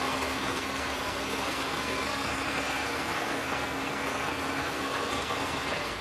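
Countertop blender running steadily at high speed, grinding fried chicken pieces in Pepsi into a thick liquid.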